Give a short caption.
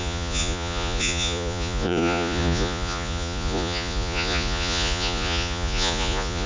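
Eating sounds: chewing.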